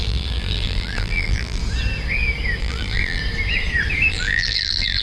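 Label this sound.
songbird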